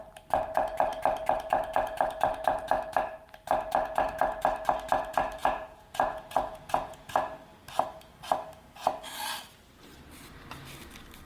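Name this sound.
kitchen knife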